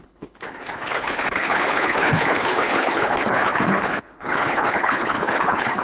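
Audience applauding, starting about half a second in, with many hands clapping together; the applause cuts out briefly about two thirds of the way through and then resumes.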